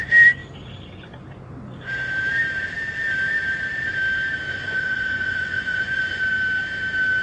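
Person whistling: a quick run of short, sharp high notes, then about two seconds later one long, steady, high whistled note that is still being held at the end.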